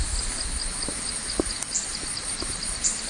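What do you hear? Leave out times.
Forest insects chirring steadily, a high continuous buzz with a fast even pulse, over a low rumble, with scattered short snaps and rustles of vegetation.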